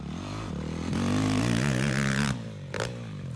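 Dirt bike engine revving hard, its pitch wavering up and down with the throttle. The sound swells, then cuts off suddenly about two seconds in. A brief sharp clatter follows half a second later.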